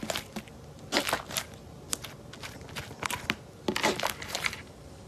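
Sticky homemade slime squished, pulled up and pressed by hand on a desk, giving off quick wet crackling and popping. It comes in about five short bursts and stops about four and a half seconds in.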